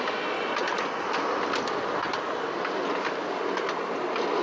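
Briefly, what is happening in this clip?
Live-steam miniature locomotive and its ride-on train running along a model railway track.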